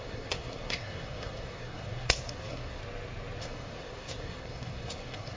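Scissors snipping the thin aluminium flange of a denture stock tray: a few sharp clicks, the loudest about two seconds in.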